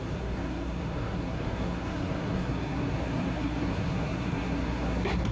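A steady low mechanical hum, then a few sharp clicks and knocks about five seconds in as the car's glove box latch is worked open.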